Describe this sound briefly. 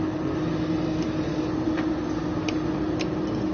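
JCB 3DX backhoe loader's diesel engine running steadily while the backhoe digs soil and dumps it into a truck.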